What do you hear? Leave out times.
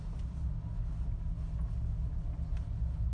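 Steady low rumble of a 1988 Dodge Raider's engine and drivetrain, heard from inside the cab, as the truck is being shifted into four-wheel-drive low.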